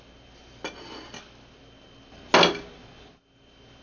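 A dinner plate set down on a restaurant table: a light clatter about a second in, then one sharp, loud clack with a brief ringing decay past halfway.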